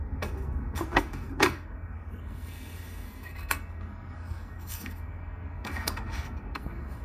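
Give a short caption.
Knocks and clicks of the metal platter of a Philips F7230 turntable being set back onto its spindle and hub by hand: a handful of sharp knocks.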